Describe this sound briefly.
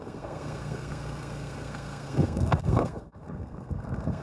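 Paint-filled balloons bursting under a slowly rolling car tyre.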